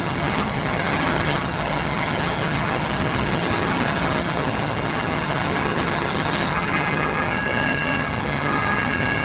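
Steady city street traffic noise; from about six and a half seconds in, the alternating two-tone siren of an emergency vehicle joins it, switching back and forth between two pitches.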